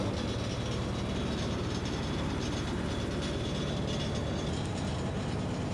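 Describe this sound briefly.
Wood chipper's engine running steadily at a constant speed while it warms up.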